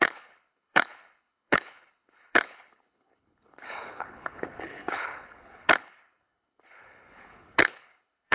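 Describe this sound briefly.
.22 rimfire rifle firing in strings of sharp shots.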